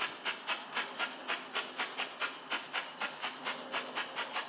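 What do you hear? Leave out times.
Crickets chirping in a steady, high, rapidly pulsing trill, the loudest sound throughout. Under it is a low hiss from a ground bengal flare burning.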